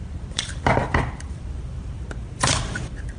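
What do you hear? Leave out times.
Clear slime with foil flakes being poked and squeezed by hand, making sharp sticky pops and clicks.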